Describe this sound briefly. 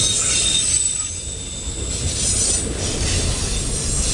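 Intermodal freight train's loaded well cars rolling past close by: a steady low rumble with high wheel squeal coming and going, and a few short knocks.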